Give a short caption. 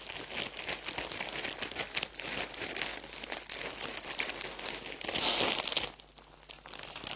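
Plastic bag of potting soil crinkling as it is tipped and shaken, with soil pouring into a plastic pot.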